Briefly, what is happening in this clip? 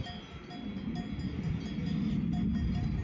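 Cowbells on grazing cows clanking and ringing in short repeated strokes, over a low rumble of wind on the microphone.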